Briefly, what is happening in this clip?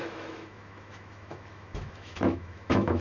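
A large OSB board being handled: several hollow wooden knocks as the sheet is tipped and set down against wood.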